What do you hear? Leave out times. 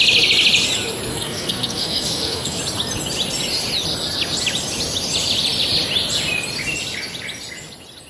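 Birds chirping over a steady background hiss.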